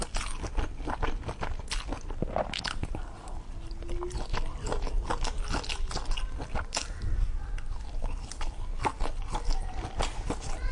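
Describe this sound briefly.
Crunchy food being bitten and chewed: a dense, irregular run of crisp crunches.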